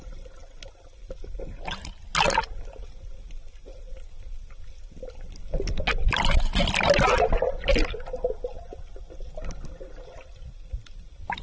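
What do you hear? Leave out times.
Seawater heard underwater.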